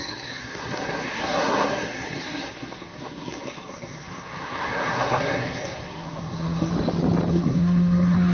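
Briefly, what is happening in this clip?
Road traffic passing close by: a few vehicles whoosh past.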